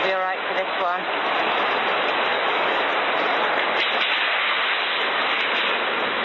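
Tsunami floodwater rushing and churning inland over low ground: a loud, steady rush of water.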